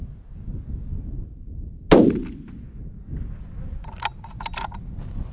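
A single shot from a Tikka T3x bolt-action rifle in .243 Winchester about one and a half seconds in, sharp and loud with a short rumbling tail. A few quick metallic clicks follow about two seconds later.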